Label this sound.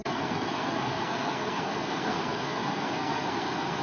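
stream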